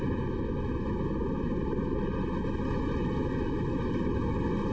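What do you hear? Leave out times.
Helicopter running, heard from inside its cabin: a steady low noise of engine and rotors that does not change.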